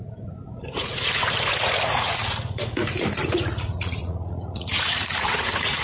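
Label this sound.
water splashing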